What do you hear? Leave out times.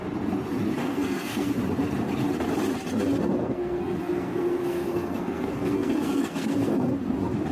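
Deutsche Bahn ICE electric train rolling slowly along a station platform: a steady rumble from the running gear, with sharp wheel clacks over the track at irregular intervals.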